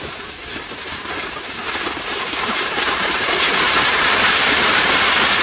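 Afterburning jet engine firing in a test cell: a broad rushing noise, strongest in the high end, that grows steadily louder from about one and a half seconds in as the flame plume lights.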